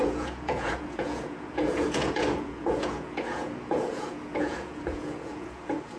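Wooden spatula scraping and stirring thick chili sauce around a stone-coated nonstick wok, in repeated short strokes about twice a second.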